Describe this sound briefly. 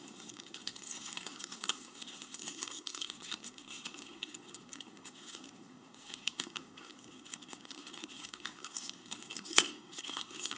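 Paper and plastic packaging crinkling and tearing as the EarPods are unwrapped from their card holder: irregular rustles and sharp crackles.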